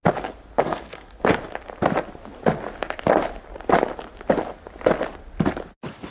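Footsteps of a person walking at a steady pace, about three steps every two seconds, each step a short sharp impact.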